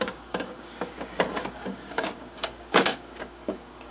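Metal case cover of an IBM NetVista slimline desktop being fitted onto the chassis: about a dozen clicks and knocks of metal on metal, the loudest about three seconds in.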